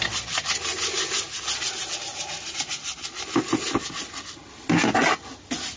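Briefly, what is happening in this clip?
Small hand brush scrubbing a greasy metal drill part soaked in neat degreaser: a quick run of short, scratchy strokes.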